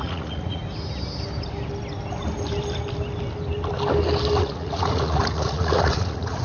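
Water splashing and sloshing as a hooked catfish thrashes at the surface close to the bank, loudest in the second half.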